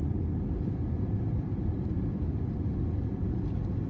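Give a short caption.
Airbus A321neo's CFM LEAP-1A turbofan engines spooling up to takeoff thrust, heard from inside the cabin over the wing.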